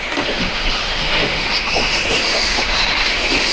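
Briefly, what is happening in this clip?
Water lapping against the hull of a small boat, with scattered light clicks and ticks as a spinning reel is handled and turned to work a lure.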